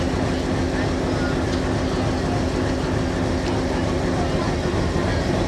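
ALCO-built WDM-3A diesel locomotive's 16-cylinder engine running steadily at low power, a constant drone with a held hum, as the locomotive creeps up to its coaches for coupling.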